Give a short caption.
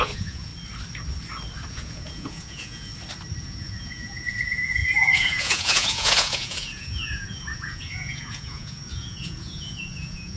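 Forest ambience: scattered short bird chirps over a steady high-pitched hum, with stretches of rustling in the leaves and dry leaf litter as macaques move through the undergrowth. A few sharp snaps cut through.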